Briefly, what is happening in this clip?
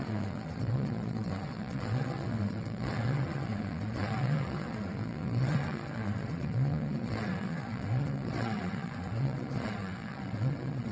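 Suzuki RGV500 two-stroke V4 Grand Prix racing engine running on a paddock stand.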